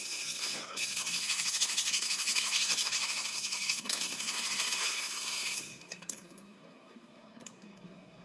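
Hacksaw cutting through aluminium box section: a continuous rasping scrape of blade on metal that stops a little past halfway, leaving a few light metallic clicks.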